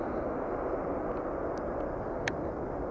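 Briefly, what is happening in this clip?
Boeing 787 Dreamliner's Rolls-Royce Trent 1000 turbofans at takeoff climb thrust, heard from behind as the airliner climbs away: a steady low rumble with hiss that slowly fades.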